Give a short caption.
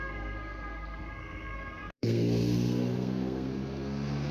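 Berlin U-Bahn train on line U2 approaching and running past at close range.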